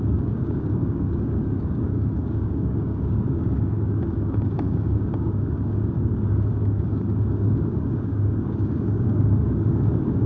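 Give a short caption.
Cabin noise inside a Bombardier Dash 8 Q400 on final approach: the steady low drone of its turboprop engines and propellers.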